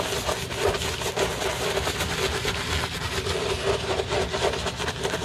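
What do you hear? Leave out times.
A soft-bristled brush scrubbing foamy lather over a black leather loafer: a steady wet, scratchy rubbing made of many short quick strokes.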